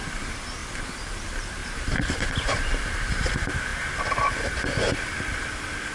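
Pond-side evening chorus: a steady high chirring, with a few small chirps, and a handful of sharp knocks and clicks from about two to five seconds in.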